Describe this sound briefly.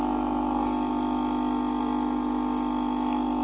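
A Gaggia Viva Deluxe espresso machine's vibratory pump humming steadily while priming, pushing a stream of water out of the steam wand into a plastic tub.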